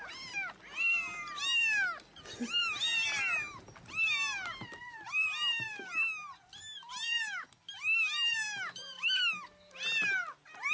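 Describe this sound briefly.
Cats meowing over and over.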